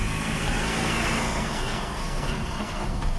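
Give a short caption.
Steady low engine and road rumble heard from inside a moving car in city traffic.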